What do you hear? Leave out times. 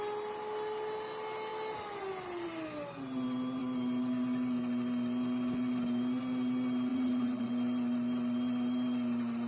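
WonderMill electric grain mill running at full speed with a loud, high motor whine.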